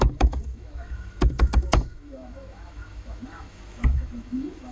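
Computer mouse clicking: a quick group of three clicks, a run of about five more a second later, and a single click near the end, over a low steady hum.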